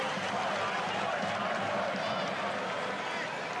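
Stadium crowd noise from a football match: a steady hubbub of many voices, broken off by a sudden cut just before the end.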